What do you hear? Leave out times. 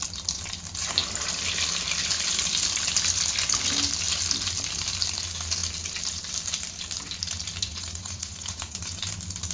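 Egg-dipped, bread-crumb-coated mutton kababs deep-frying in hot oil in a kadai.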